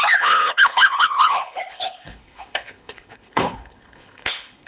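Girls laughing hard in rapid, high-pitched bursts for about two seconds, then a few scattered knocks and handling bumps.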